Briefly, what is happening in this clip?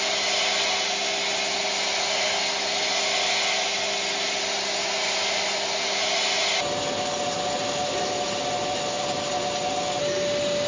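Matsuura CUBLEX-25 CNC machine cutting metal: a loud, steady mix of cutting and spindle noise with humming tones.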